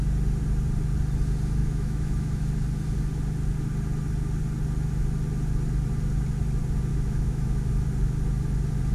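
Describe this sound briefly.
A steady low rumble with a constant hum.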